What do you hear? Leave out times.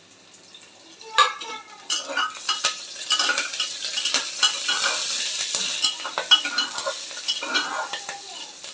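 Metal spatula stirring and scraping sliced onions and green chillies frying in hot oil in a pressure cooker, with a steady sizzle and repeated clinks and scrapes of the spatula against the pot.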